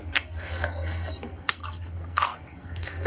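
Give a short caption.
Close-miked chewing and biting of food, mukbang-style, with many short crisp crunches and wet mouth clicks over a steady low hum.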